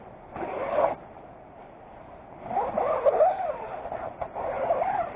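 Nylon tent fabric rustling and crinkling as it is handled, in three bursts.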